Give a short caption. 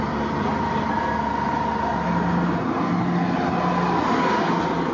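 Heavy eight-wheeled armored vehicles driving past, diesel engines running with a low drone.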